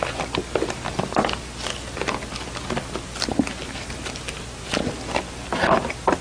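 Mouth sounds of eating and swallowing, mixed with scattered crinkles and clicks from an empty paper milk carton squeezed in a gloved hand. A sharper click comes about five and a half seconds in.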